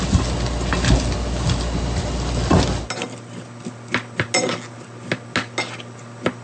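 White plastic rice paddle mixing cooked rice in a rice cooker's inner pot: a dozen or so irregular knocks and scrapes as the paddle hits the pot's side.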